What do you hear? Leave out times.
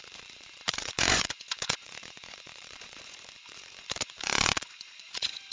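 Peeling potatoes and a courgette: short bursts of quick scraping strokes against the vegetable, separated by pauses.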